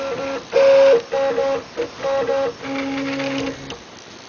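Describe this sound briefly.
Stepper motors of a RepRap-style 3D printer sounding in short stop-start runs of steady tones that change pitch as the extruder head moves, printing the last small ABS parts.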